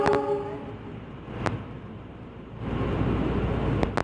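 A train horn's chord sounds and cuts off about a second in, followed by the rumble of an express passenger train passing close by on the rails, with a couple of sharp clacks. The rumble grows louder near the end.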